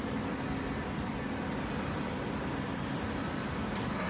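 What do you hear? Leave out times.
Automatic horizontal baler running as it compresses shredded paper.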